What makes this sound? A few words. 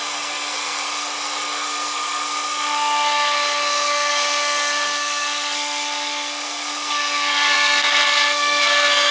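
router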